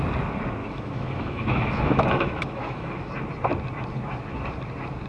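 Car interior road and engine noise from a car driving at highway speed: a steady low hum under a rushing noise, which swells briefly about two seconds in, with two short clicks a second apart.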